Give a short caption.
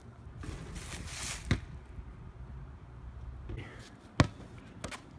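Basketball bouncing on an outdoor court: a run of quick dribbles.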